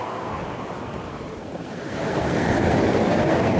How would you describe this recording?
sound of the waves, At the seaside, Beach, Zoom H2n MS+XY